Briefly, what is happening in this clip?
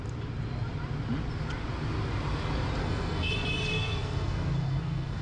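Steady rumble of street traffic.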